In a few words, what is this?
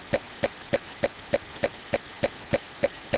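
ticking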